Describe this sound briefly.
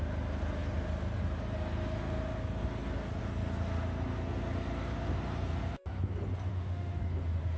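Auto-rickshaw's small engine running steadily as it drives along the road, heard from inside the open passenger cabin, with a couple of brief knocks from the ride.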